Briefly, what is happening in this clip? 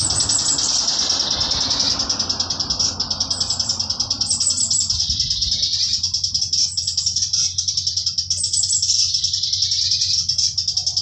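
Cicadas buzzing in a continuous high-pitched chorus, with a fast pulsing texture that swells and eases in waves.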